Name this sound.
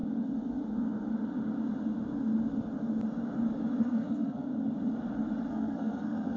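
jet engine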